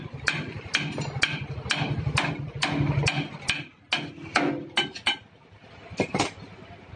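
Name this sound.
hammer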